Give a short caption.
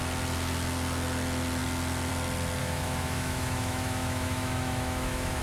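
Paramotor engine and propeller running steadily in flight, holding one pitch throughout.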